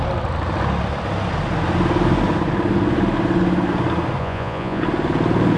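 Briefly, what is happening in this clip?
Busy street traffic with vehicle engines running.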